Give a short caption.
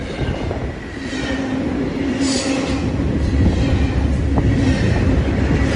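Double-stack intermodal container well cars of a BNSF freight train rolling past close by: a steady heavy rumble of steel wheels on rail.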